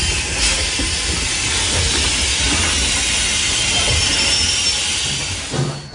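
Sierra Railway No. 3, a 4-6-0 steam locomotive, passing close by with coaches in tow: a steady hiss of steam over a low rumble of the running gear. Shortly before the end the sound switches to a quick rhythm of short beats with a thin high tone.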